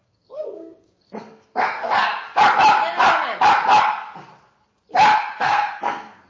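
Small dog barking: a quick run of sharp, loud barks, then a pause of about a second and three more barks.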